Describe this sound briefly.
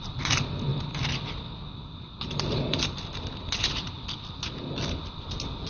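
50p coins clicking against one another as they are handled.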